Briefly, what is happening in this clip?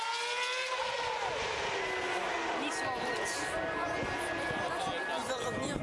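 Open-wheel racing car's engine at high revs.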